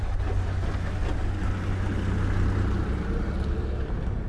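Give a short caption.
Outdoor field sound: a steady low rumble under a broad hiss, with a few faint clicks.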